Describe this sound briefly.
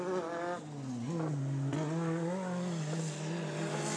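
Autocross race car engines on a dirt track, revving hard. The engine pitch climbs and drops over and over as the revs rise and fall, with the sound of cars passing close by.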